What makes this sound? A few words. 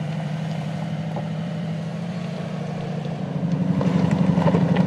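car engine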